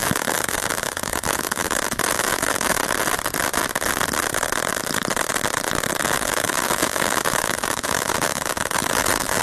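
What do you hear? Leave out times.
Two Dominator pro ground fountains, a crackling fountain and a silver fountain, burning at once.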